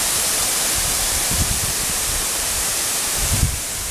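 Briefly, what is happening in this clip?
A waterfall about 30 metres high crashes into its plunge pool with a steady, loud rush of water.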